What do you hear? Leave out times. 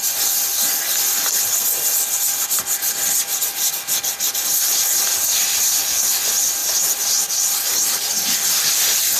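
Palms rubbing over the back of a sheet of paper on a gel printing plate: a steady, dry hiss of skin sliding on paper as the print is burnished to lift the paint through the stencils.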